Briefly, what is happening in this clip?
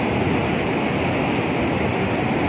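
Muddy water rushing and churning over a low bank of rocks and rubble, a steady, even rush of white water.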